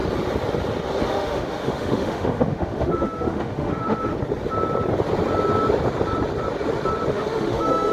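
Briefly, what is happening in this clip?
LiuGong 777A backhoe loader's diesel engine running and revving up and down under load as the loader bucket works.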